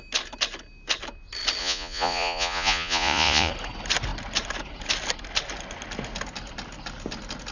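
A table telephone's electric bell rings briefly about one and a half seconds in, over a run of rapid mechanical clicking and clattering from old household machines.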